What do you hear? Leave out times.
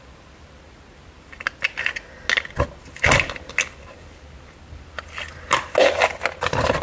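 Hands handling plastic packaging: a few scattered clicks and taps of a hard plastic case.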